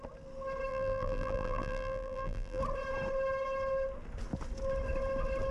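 Mountain bike disc brakes squealing, a steady high-pitched howl that drops out twice as the brakes are let off, over the rattle and knocks of the bike riding a rough descent.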